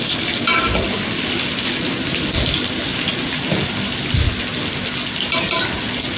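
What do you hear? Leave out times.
Chicken kofta sizzling faintly in hot frying oil, a steady hiss, with a few sharp clicks as a fork touches the pan while turning them.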